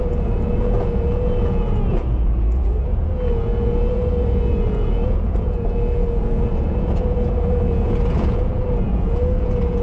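Bobcat T770 compact track loader running steadily under work, a heavy diesel rumble with a steady whine over it that dips briefly in pitch about two seconds in and twice more later.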